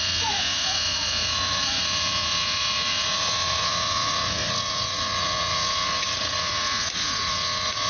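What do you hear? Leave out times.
Electric bench grinder running with a shoe sole pressed against its spinning sanding wheel: a steady motor whine under the hiss of the sole being sanded.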